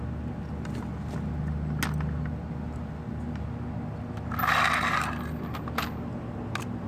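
A few light clicks and a brief scraping rustle about four and a half seconds in, from wire cutters and the socket set's plastic holder being handled, over a steady low hum.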